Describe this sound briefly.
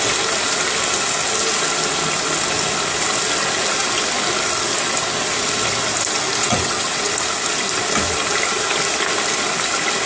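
Cornstarch-coated eggplant slices deep-frying in hot oil in a pot: a steady bubbling sizzle, with a few light clicks as the slices are turned with tongs.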